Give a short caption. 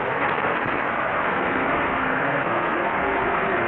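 Qodosen SR-286 radio receiving a weak, distant AM station on 594 kHz medium wave: a steady hiss with crackling static crashes.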